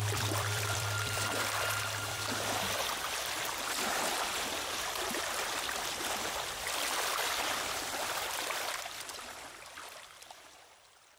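Gentle water sounds, small waves washing and lapping, swelling and easing a few times and fading out to silence near the end. A low steady hum is heard under it at first and stops about two and a half seconds in.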